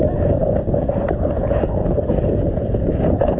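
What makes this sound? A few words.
airsoft gun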